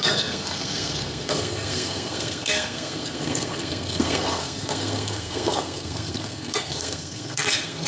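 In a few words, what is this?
cooking pot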